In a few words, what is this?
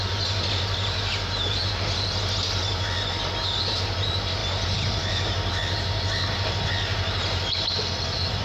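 diesel locomotive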